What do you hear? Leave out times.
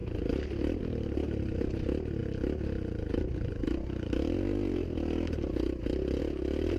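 Dirt bike engine running and revving, its pitch rising and falling, with frequent knocks and rattles.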